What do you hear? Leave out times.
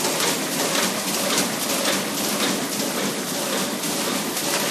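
OBPC550 automatic paper punching machine running, its belt feeder drawing sheets through the punch head with a rapid, even clatter of repeated mechanical strokes over a steady machine hum.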